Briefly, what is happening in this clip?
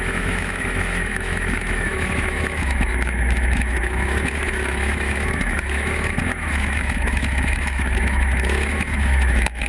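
Two small Honda 50cc single-cylinder four-stroke dirt bike engines, an XR50R and a CRF50, running on a trail ride, their pitch rising and falling with the throttle. A heavy wind rumble on the camera's microphone runs underneath.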